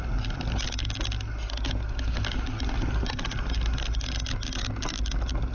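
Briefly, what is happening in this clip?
Mountain bike ridden fast down a dirt forest singletrack: tyre and trail noise with constant rattles and knocks from the bike over bumps, under a heavy wind rumble on the GoPro's microphone.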